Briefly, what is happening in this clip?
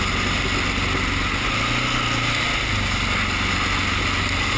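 Quad (ATV) engine running while it drives over a dirt track.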